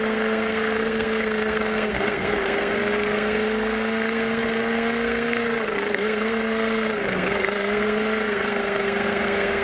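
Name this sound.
RC car engine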